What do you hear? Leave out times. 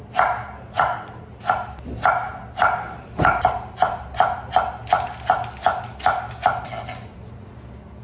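Chef's knife slicing a rolled thin egg omelette into fine strips on a wooden end-grain cutting board.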